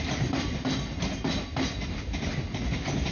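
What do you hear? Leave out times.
Thameslink Class 700 (Siemens Desiro City) electric multiple unit passing close by, its wheels clicking rapidly and irregularly over rail joints and pointwork over a steady rumble.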